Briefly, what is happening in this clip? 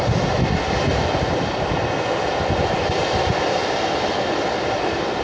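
Aircraft engines whining.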